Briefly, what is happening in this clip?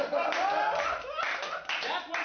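Live audience applauding and laughing: dense clapping throughout, with laughter and voices mixed in.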